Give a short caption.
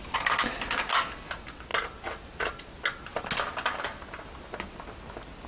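Screwdriver turning screws out of a hard plastic toy body: small irregular clicks and ticks of the blade in the screw heads and the plastic shell being handled.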